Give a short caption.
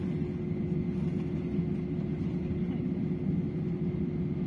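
Steady cabin rumble of an Airbus A320-214 rolling slowly along the runway after landing, engines at idle.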